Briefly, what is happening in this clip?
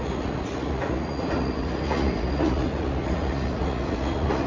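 New York City subway train running steadily on the track, with wheel-on-rail clatter and brief faint wheel squeals.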